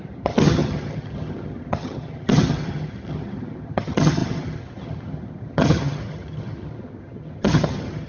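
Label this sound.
fireworks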